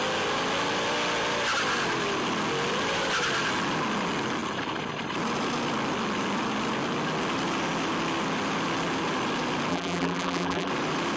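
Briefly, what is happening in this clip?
Tamiya Wild Willy 2 RC truck's electric motor and gears whining as it drives, the pitch rising and falling with the throttle, over a steady rushing noise of tyres on asphalt.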